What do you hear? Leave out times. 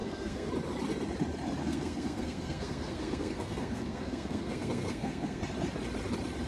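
Cars of a mixed freight train (boxcars, hoppers and tank cars) rolling past at a crossing: a steady rumble of steel wheels on the rails.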